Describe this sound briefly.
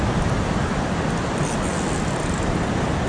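Steady rushing of creek water over rapids.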